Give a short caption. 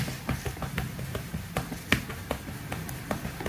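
Hands patting and rubbing a cat's fur: soft, irregular pats and rustles.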